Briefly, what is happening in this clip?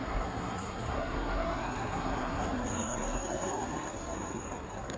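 Road traffic passing close by: cars and heavy diesel trucks with their tyre noise.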